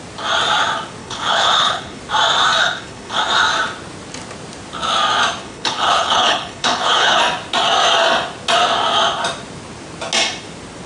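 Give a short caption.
Kitchen knife drawn repeatedly through rolled cracker dough on a cutting board.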